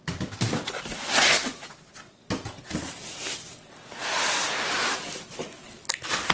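Cardboard box and foam packing being handled: irregular rustling and scraping, with a few sharp knocks.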